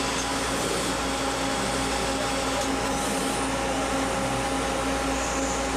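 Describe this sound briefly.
Citizen A20VII Swiss-type CNC lathe running while it machines a small bone screw: a steady machine whine made of several held tones over a low hum.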